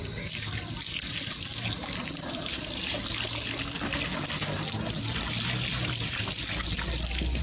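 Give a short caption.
Water running and splashing steadily, with scattered short clicks and knocks.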